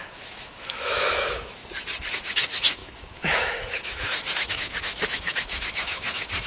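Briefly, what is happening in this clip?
Hand-drill friction fire: a Jerusalem artichoke spindle spun back and forth between the palms, its tip grinding into a white pine hearth board in a rapid, even rubbing rhythm.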